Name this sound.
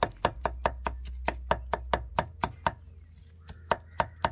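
rooster, cleaver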